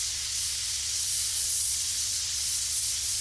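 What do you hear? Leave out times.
Harder & Steenbeck Evolution AL plus airbrush with a 0.2 mm needle, spraying acrylic paint straight from the bottle: a steady hiss of air and atomised paint.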